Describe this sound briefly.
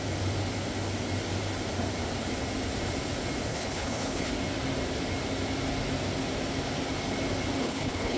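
Water jets spraying steadily onto a stainless-steel chain-conveyor washing line, with a low machine hum underneath. The noise is loud and unbroken.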